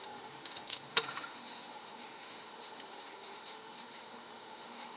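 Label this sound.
cosmetics bottle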